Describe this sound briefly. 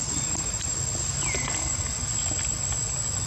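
A steady high-pitched insect drone over a low rumble, with a few light clicks and leaf rustles as a macaque pulls and chews leaves.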